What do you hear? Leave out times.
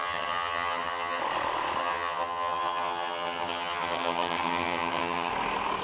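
SKIL 12V PWRCore brushless barrel-grip jigsaw cutting through thin sheet metal.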